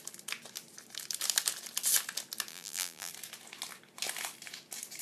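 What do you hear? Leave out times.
Foil wrapper of a Panini Score hockey card pack crinkling and rustling irregularly as it is pulled from the box and handled to be opened.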